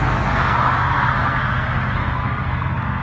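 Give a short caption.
Freight train's diesel locomotives working hard, a steady low engine drone that slowly fades as the train pulls away.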